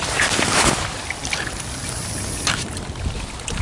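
A feeder rod being cast: a swish and snap as the rod comes over, then fishing line hissing off the fixed-spool reel for about two seconds, stopping with a sharp click.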